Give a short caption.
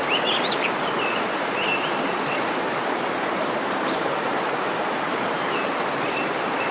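Steady rushing of flowing water with small birds chirping over it throughout.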